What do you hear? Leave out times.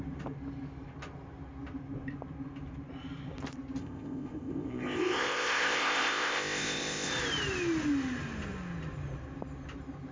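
Steady hum of a Metro-North M7 railcar restroom.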